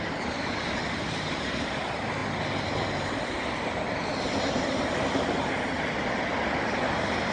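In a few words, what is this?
background noise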